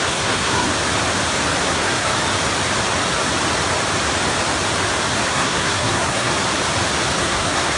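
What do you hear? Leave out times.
Steady rush of water pouring over a wide, low, tiered waterfall, an even roar of falling and splashing water.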